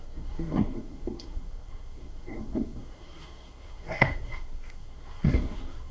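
Rear bushing gear of a South Bend Heavy 10 lathe spindle knocking and clicking against the steel spindle as it is slid and rocked by hand. There are a few scattered knocks, the sharpest about three and a half seconds in and a duller thump near the end. The gear has a lot of slop on a grooved, worn stretch of the spindle, and its bore is thought to be egg-shaped.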